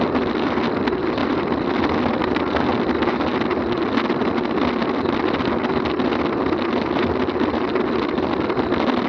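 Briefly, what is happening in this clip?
Steady rush of wind and tyre noise from a road bicycle at speed, picked up by a camera mounted on the bike.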